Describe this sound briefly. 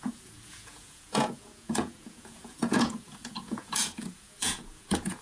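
Plastic clicks, knocks and rattles of a Zelmer Cobra 2000 Plus canister vacuum cleaner's casing being handled, its covers and buttons worked while the motor is off. The sounds come in irregular clusters with short quiet gaps between them.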